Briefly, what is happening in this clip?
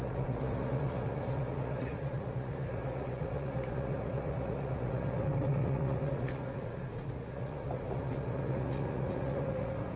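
Interior of a city bus on the move: a steady low engine and drivetrain drone with a fainter higher hum.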